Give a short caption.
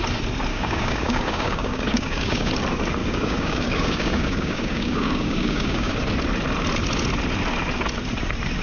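Steady wind rush over the camera microphone mixed with the rolling noise of a mountain bike's tyres on dirt and loose gravel.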